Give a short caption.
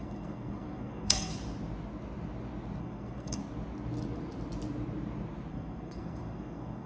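Tools of a Victorinox SwissChamp Swiss Army knife snapping into place against their backsprings.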